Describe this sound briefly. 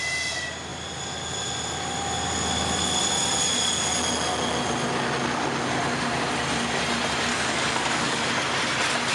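Diesel-electric locomotive hauling tank cars approaches and passes, its diesel engine running with a steady low drone that grows louder throughout; the uploader says the engine has serious issues.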